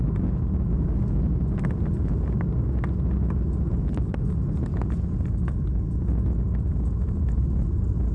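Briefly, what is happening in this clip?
Boeing 737-700 cabin noise during the landing rollout: a steady low rumble of the wheels on the runway and the engines, with scattered light rattles and knocks.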